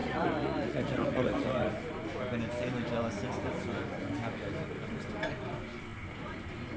Privatclub, Markthale, Puecklerstr, before concert
Berlin, Germany, 9 October 2010